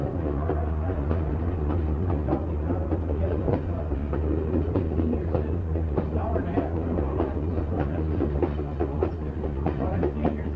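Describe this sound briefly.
Railroad passenger car rolling over jointed track: a steady rumble with irregular clickety-clack and rattling knocks from the wheels and the car body.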